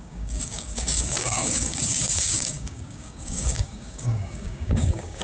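Dry beach grass and leaves rustling and crackling as a cloth shirt is dragged out through the vegetation, with a few sharp snaps in the second half.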